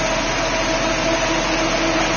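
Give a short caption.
Machinery of a tandem FIRATLINE Compact 5FRC automatic bus wash running: a steady hum with several held tones and a high hiss.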